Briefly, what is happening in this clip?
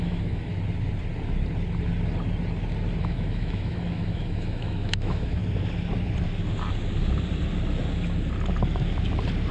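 Fishing boat's engine running steadily with a low hum, under wind and water noise.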